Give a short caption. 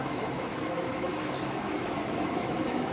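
MTR M-Train electric multiple unit pulling out of a station, heard from inside the carriage.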